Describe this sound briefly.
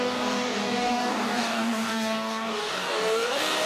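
Racing car engines.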